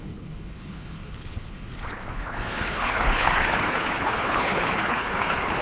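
Audience applause that begins about two seconds in and grows louder, holding steady to the end.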